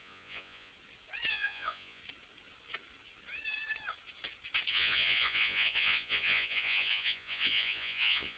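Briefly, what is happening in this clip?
A domestic cat meowing again and again, about six meows in all, each falling in pitch.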